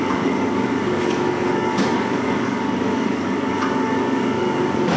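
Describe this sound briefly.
Daub Slim vacuum dough divider running, its built-in vacuum pump giving a steady hum with a few fixed tones.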